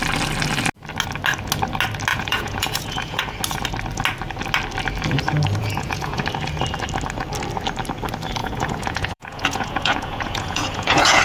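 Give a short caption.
A metal spoon stirring tomato paste into a pot of beef stew, with repeated clinks and scrapes against the pot over the faint bubbling of the simmering stew.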